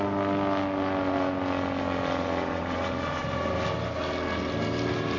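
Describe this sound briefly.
Christen Eagle biplane's 200-horsepower Lycoming AEIO-360 engine and propeller running loud during an aerobatic pass.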